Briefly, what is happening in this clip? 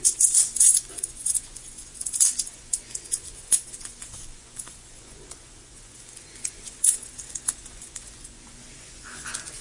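Scattered small sharp clicks and light taps of walnut pieces being handled and set down on pancakes on a ceramic plate.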